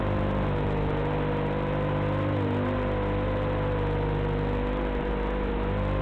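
Racing quadcopter's brushless motors and propellers whining steadily in flight, the pitch drifting up and down a little as the throttle changes, heard from on board with a steady low buzz under it.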